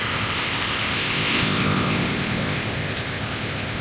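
Diesel intercity coach engine running close by as the bus pulls slowly past, a steady rumble that swells slightly about two seconds in.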